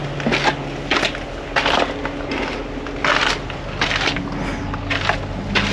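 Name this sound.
footsteps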